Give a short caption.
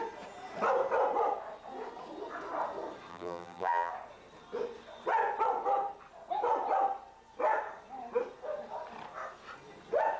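Dogs barking in short, irregular bursts throughout, with one brief rising whine late on.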